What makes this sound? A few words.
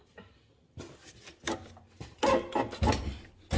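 jack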